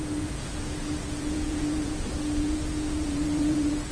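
Thyssen elevator running: a steady low hum over a faint rumble, swelling near the end and then dropping back suddenly.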